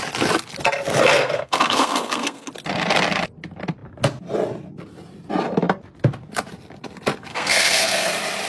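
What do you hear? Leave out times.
Grocery packaging and clear plastic storage containers being handled: cardboard and wrappers rustling, a long rush of dry O-shaped cereal poured into a plastic canister, and many sharp clicks and taps as lids are pressed shut and items are set into plastic bins.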